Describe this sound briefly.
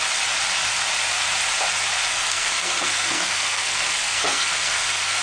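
Chopped tomatoes and onions sizzling steadily in a non-stick frying pan, with a few light knocks of a wooden spatula stirring them.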